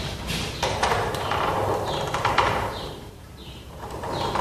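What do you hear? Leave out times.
Failing Narva LS 40 T12 fluorescent tube and its fitting flickering and restriking: irregular swells of buzzing hiss broken by sharp clicks, the sounds of a worn-out tube at end of life cycling between dim glowing ends and full light.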